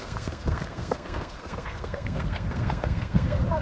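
Several children's running footsteps on grass, a quick irregular patter of soft thuds.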